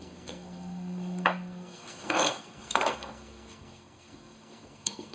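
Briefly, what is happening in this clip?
Small soldered brass lamp parts clinking and clattering as gloved hands lift them off a soldering block and set them down on a wooden workbench: a handful of separate metal clinks.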